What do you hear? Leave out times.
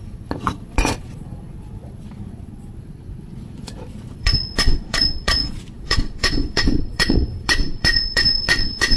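Hammer tapping on steel parts of a cast gearbox housing, each blow ringing out with a bright metallic tone, as parts are knocked into place. The taps come in short groups.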